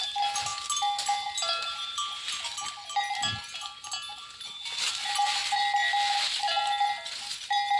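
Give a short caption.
Goats browsing on leafy branches: leaves and twigs rustling and crackling as they are pulled and chewed. Over it a clear ringing tone comes and goes in short spells, with a couple of short up-and-down chirps.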